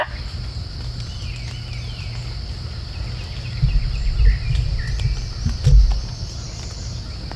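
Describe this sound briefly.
Turkey yelping.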